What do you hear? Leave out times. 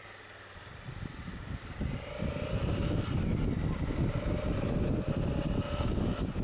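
Honda Africa Twin CRF1000L's parallel-twin engine pulling away from a stop and accelerating, its pitch rising and dropping at gear changes.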